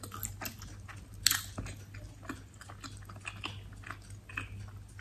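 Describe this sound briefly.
Chewing and biting into chicken wings: steady chewing with scattered sharp crunches and clicks, a few much louder than the rest. A low steady hum sits underneath.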